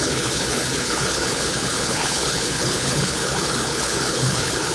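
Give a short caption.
Water running steadily from a bathroom tap into a sink.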